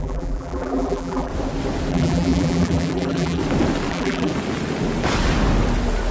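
Thunderstorm: heavy rain falling steadily with rolling thunder, a deep rumble swelling one and a half to two and a half seconds in and a sharp crack of thunder a little after five seconds.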